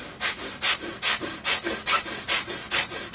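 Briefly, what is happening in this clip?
Kapalabhati (breath of fire).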